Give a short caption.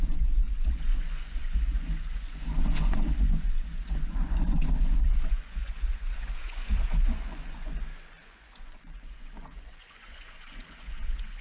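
Water lapping and splashing around a fishing kayak.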